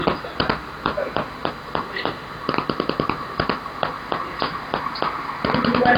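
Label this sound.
clicks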